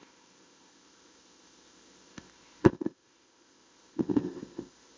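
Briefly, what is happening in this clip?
Plastic 3x3 speed cube being turned fast by hand: rapid, irregular clicking and clacking of the layers, in quick runs with short pauses.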